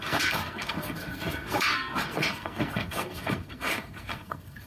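An optical cable being handled by hand: irregular clicks, knocks and rustles as it is bent and twisted, the loudest a sharp knock about two seconds in.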